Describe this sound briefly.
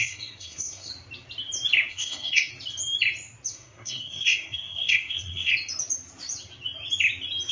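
Prenjak (prinia-type songbird) calling in rapid bursts of three to five sharp, loud chips, separated by short pauses and mixed with thinner, higher twitters. This is the natural territorial call that provokes rival prenjak to come in and drive it off, which is why it is used as a lure call.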